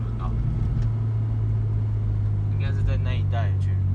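Honda Integra DC5 (Acura RSX) four-cylinder engine with an aftermarket exhaust, a steady low drone heard from inside the cabin while cruising. Its pitch rises a little about a second in, then holds.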